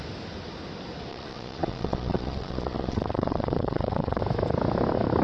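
A vehicle crossing the concrete viaduct overhead: a dense rattling rumble that starts about one and a half seconds in and grows louder, over a steady hiss of wind.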